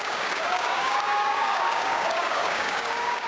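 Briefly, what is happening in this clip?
Audience applauding, with a few voices calling out over the clapping.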